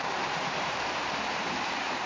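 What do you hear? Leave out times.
Model railway trains running on the track: a steady rolling whirr and rumble of small wheels on rails and the locomotives' motors.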